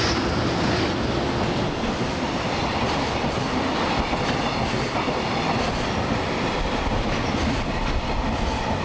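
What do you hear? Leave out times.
A container freight train passing, hauled by an EH200 electric locomotive: the steady noise of the Koki container flatcars' wheels running on the rails as the wagons roll by.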